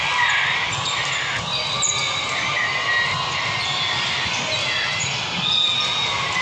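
Sneakers squeaking on a hardwood gym floor and a volleyball being struck during a rally, with many short squeaks and a few sharp hits in an echoing hall.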